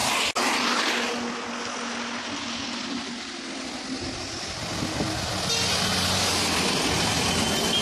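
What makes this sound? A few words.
highway traffic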